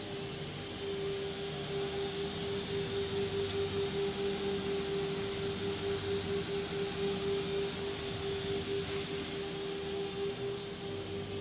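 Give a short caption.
Philicam ATC CNC router running.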